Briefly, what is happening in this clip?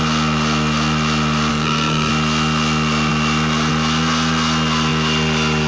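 150cc scooter engine held at high revs while the rear tyre spins in a burnout, running steadily with small dips and rises in pitch.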